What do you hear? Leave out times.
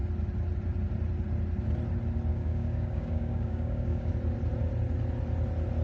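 ATV engine running steadily under load as the quad ploughs through deep water.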